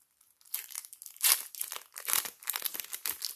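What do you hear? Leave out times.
Thin plastic piping bag crinkling and tearing as soft clay is squeezed out of it by hand.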